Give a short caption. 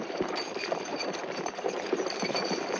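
Horse hooves and the feet of a moving crowd on a dirt square, a dense run of many small irregular impacts from a 1969 film soundtrack.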